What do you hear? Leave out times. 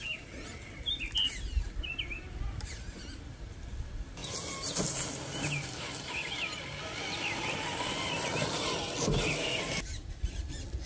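Traxxas TRX4 Bronco RC crawler's small electric motor and gears whining as it crawls over rock, with several sharp knocks as it bumps the stone.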